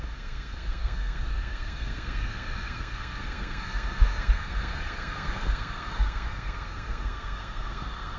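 Road traffic at an intersection: a passing car's tyre and engine noise swells around the middle and fades. Low wind rumble on the microphone runs underneath, with a couple of bumps a little after the middle.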